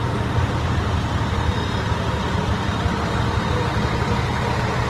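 Fire truck's diesel engine idling with a steady low rumble.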